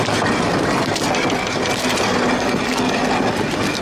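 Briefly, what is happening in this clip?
Mine carts rolling on narrow-gauge rails, a steady rattling rumble with many short metallic clanks over it.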